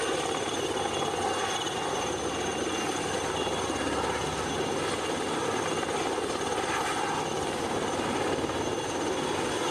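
Helicopter hovering overhead with a slung load: a steady, loud rotor and engine drone with a high whine on top.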